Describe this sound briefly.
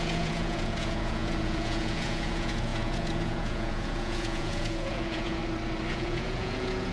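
Large XE4000 mining excavator working. Its engine and hydraulics drone steadily, the pitch shifting now and then, while rock and dirt crunch and clatter in the bucket.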